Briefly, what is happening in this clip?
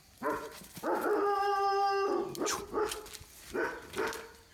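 A dog whining: a brief cry.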